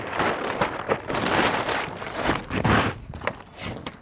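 Cheap plastic tarpaulin being unfolded and spread across a table, the stiff sheet crinkling and rustling in quick irregular bursts, which ease off near the end.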